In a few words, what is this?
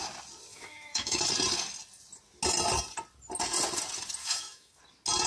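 clinking objects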